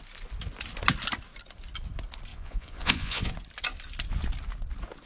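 Footsteps on stony ground: irregular clacks and crunches, with louder knocks about a second in and about three seconds in.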